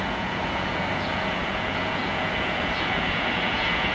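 Airbus A319-114's CFM56 jet engines at takeoff power on the takeoff roll: a steady rumble with a high whine held over it.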